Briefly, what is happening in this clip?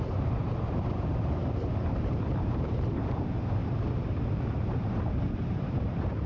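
Wind buffeting hard on the microphone of a moving motorcycle, with the engine running underneath.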